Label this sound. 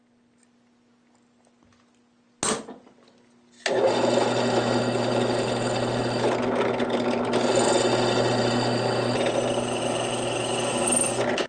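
power tools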